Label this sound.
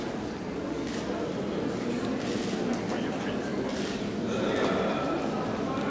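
crowd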